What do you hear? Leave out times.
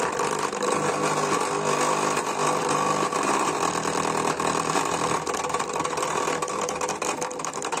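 Small bare full-range loudspeaker driver playing loud, harsh, distorted sound with a rough, engine-like buzz.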